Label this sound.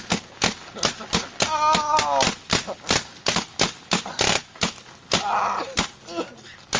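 paintball gun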